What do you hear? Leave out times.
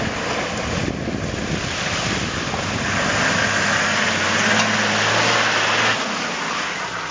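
A Toyota Land Cruiser 4x4 fording a shallow stream.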